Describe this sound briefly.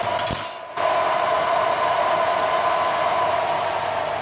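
A GU-5B vacuum-tube Tesla coil running at 10–11 MHz, its RF plasma flame burning at the anode. It makes a steady blower-like hiss with a whine and a low hum.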